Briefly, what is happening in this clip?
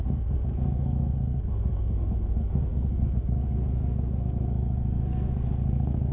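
Harley-Davidson Street Glide's V-twin engine running steadily at cruising speed, heard from the rider's seat with wind and road noise.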